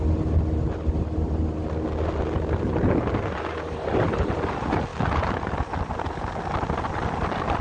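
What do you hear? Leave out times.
Outboard motor running steadily at cruising speed, driving an aluminium jon boat.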